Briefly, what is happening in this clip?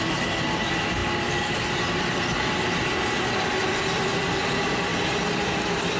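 Electric multiple-unit commuter train running past close by: a steady rumble of wheels on rail.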